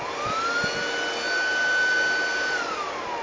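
Small high-speed cooling fan of a server power supply spinning up as the mining rigs are powered on: a whine that rises in pitch, holds steady for about a second and a half, then winds down to a lower pitch near the end. A steady fan hiss runs underneath.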